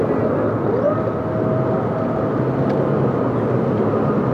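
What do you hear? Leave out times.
Boat outboard motors running steadily, with indistinct voices of people nearby.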